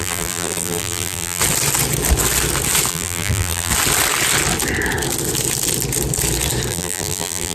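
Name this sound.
packaging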